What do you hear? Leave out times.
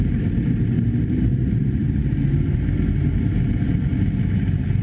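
Sport motorcycle's engine running at low revs, picked up close by a camera mounted on the bike, as the bike rolls slowly out of the garage and down the pit lane.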